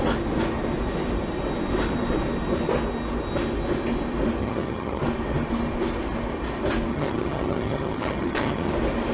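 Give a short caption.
Express passenger train coaches running at speed, heard from an open coach doorway: a steady rumble with repeated sharp clicks and knocks of the wheels over rail joints.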